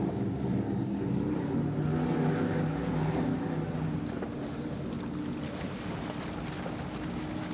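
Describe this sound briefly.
High-performance powerboats running fast past one after another, their engines giving a loud, steady drone with the rush of water from the hulls.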